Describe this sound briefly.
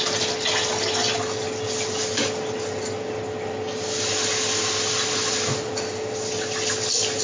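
Steady hum of an oven running while cookies bake, with one fixed tone. Over it, a rushing hiss comes and goes.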